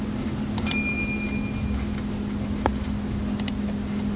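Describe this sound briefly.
Pencil drawing faintly on paper on a workbench, with scattered light ticks over a steady low hum.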